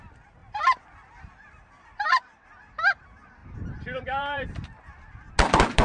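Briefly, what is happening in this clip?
A flock of geese honking overhead, many short calls in quick succession.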